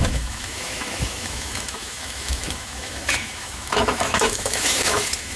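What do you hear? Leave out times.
Rice sizzling in a steel pan on a portable butane gas stove, over a steady hiss.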